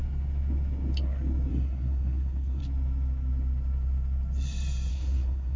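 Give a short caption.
Heavy diesel dump truck's engine and drivetrain heard from inside the cab while driving: a steady, deep drone. A few short hisses cut through it.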